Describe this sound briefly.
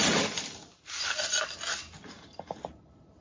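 Dry rodent food mix of pellets, grains and dried chips scooped with a metal scoop and poured into a ceramic bowl and a plastic bucket, rattling and clinking in repeated pours with short pauses between.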